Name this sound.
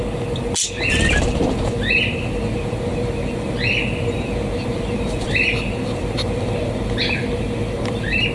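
budgerigar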